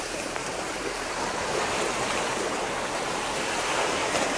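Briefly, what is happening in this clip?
Sea waves washing and breaking against shoreline rocks.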